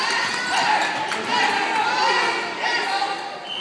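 Basketball game in a gym: many overlapping voices shouting and calling, with a basketball bouncing on the court. A steady high tone starts near the end.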